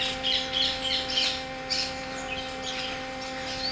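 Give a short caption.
A flock of aviary birds, including small parrot-like birds, twittering and chirping, with many short calls overlapping throughout. A steady low hum runs beneath.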